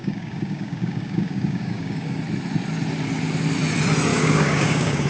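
A road vehicle passing close by: its engine tone and tyre hiss swell from about two and a half seconds in, peak near the end, then start to fade. Underneath is a steady low rumble.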